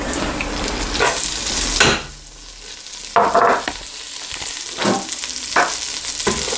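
Butter sizzling in a saucepan, then a sharp knock about two seconds in and a run of short clatters and scrapes as diced onions go into the pot and are stirred over a lighter sizzle.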